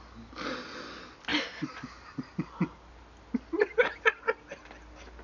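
People laughing in short bursts through mouthfuls of food, with a noisy breath out about half a second in.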